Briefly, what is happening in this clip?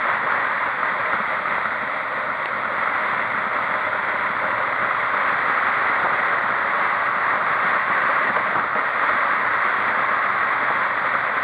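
Steady rushing road and wind noise of a vehicle on the move, with no distinct engine note standing out.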